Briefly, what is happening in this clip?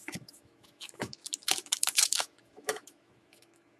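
Foil wrapper of an Upper Deck Artifacts hockey card pack crinkling in repeated crackly bursts as it is handled and torn open, with light clicks of cards being handled before it.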